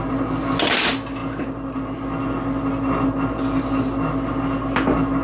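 Measuring spoon clinking against the mixing bowl as spice is tipped in: one sharp clink about a second in and a fainter one near five seconds, over a steady low hum.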